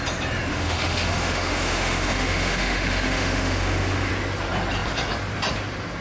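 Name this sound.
truck engine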